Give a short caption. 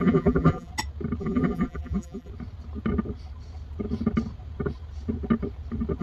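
Fingers crumpling and pressing thin slices of cooked ham around a cream-cheese filling, giving soft, sticky crinkling in several short bursts.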